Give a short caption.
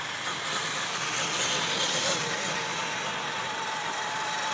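Several electric radio-controlled scale off-road trucks driving in a line, their motors and gearboxes whining at a few steady pitches.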